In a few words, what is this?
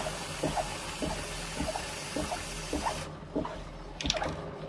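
aerosol spray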